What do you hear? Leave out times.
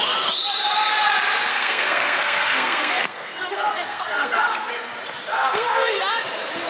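Basketball being dribbled on a hardwood gym floor amid the voices of players and spectators in a large hall. The sound changes suddenly a few times where the footage jumps between plays.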